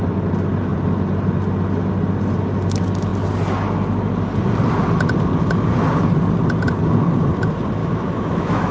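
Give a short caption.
Car engine and tyre noise heard from inside the cabin while driving at a steady pace, a constant low rumble.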